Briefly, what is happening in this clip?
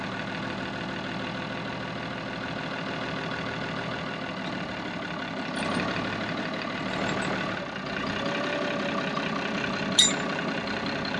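1976 International Harvester 1566 tractor's six-cylinder turbo diesel idling steadily.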